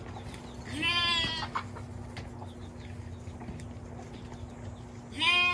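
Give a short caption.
Baby goats bleating: two short, wavering bleats.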